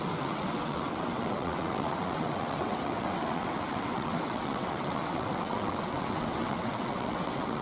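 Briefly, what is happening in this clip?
City street traffic: vehicles passing on a wet road, with car horns sounding.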